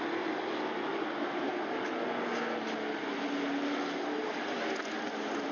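Several race trucks running together at speed on a short oval: a loud, steady engine drone in which a few engine pitches overlap and drift slightly up and down as the trucks lap.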